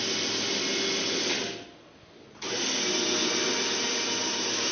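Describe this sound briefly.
Small electric geared motors of a model truck and rotating trailer running with a steady whir.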